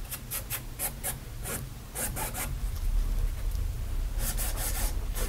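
Paintbrush stroking and dabbing paint onto a stretched canvas: faint short scratchy brushstrokes, a few a second, with a brief lull in the middle.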